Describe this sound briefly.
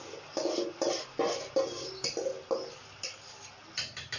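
A metal spoon scraping and knocking against a metal bowl and an aluminium pan as a thick marinade paste is scraped out over chicken pieces.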